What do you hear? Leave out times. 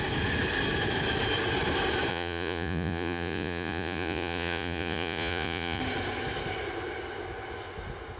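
NS VIRM double-deck electric multiple unit passing at speed.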